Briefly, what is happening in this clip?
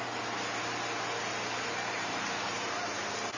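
A motorboat under way: a steady low engine drone under the loud rush of its churning wake and the wind.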